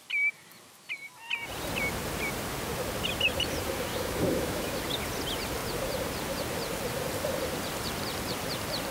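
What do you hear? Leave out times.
Common snipe calling.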